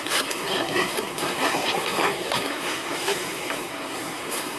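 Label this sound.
rustling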